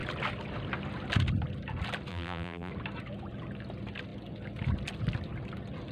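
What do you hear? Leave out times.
Wet three-ply nylon shrimp net being hauled by hand over the wooden side of a small boat: irregular clicks, rustles and drips from the mesh and water, over a steady low rumble.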